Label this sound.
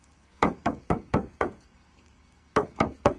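frame drum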